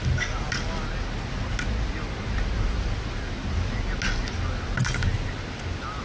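About five sharp slaps or clicks at uneven intervals, the two loudest near the start and about four seconds in, over a low steady rumble of wind.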